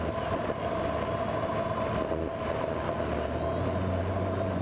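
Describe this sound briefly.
Multirotor drone's electric motors and propellers humming steadily in flight, heard from the onboard camera, with rushing air noise over the microphone.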